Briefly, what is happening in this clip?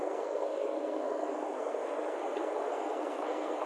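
Diesel engines of a JCB backhoe loader and a tractor running steadily at close range, a continuous mechanical rattle.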